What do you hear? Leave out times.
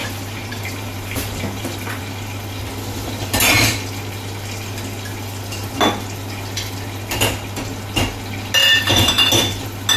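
Dishes and cutlery clinking and knocking as they are handled, in scattered separate knocks, some ringing briefly.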